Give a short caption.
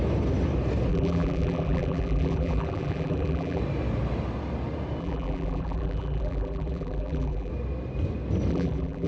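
Hong Kong double-decker electric tram heard from its upper deck.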